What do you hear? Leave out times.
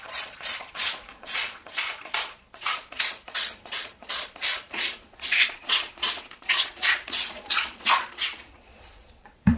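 Trigger spray bottle squirting bleach solution onto paper towel laid over shower sealant.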